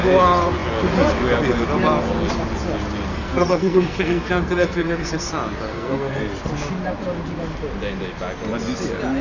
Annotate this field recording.
30.04.2009 22:45 break between concerts by gilles aubry, gill arno, michael northam, sidewalk, people talking